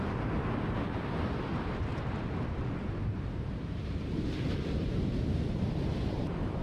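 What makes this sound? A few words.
surf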